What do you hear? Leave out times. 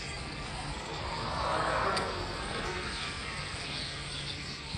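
A large flock of small birds perched in bare trees and on wires, many calling at once in a dense chatter of short chirps.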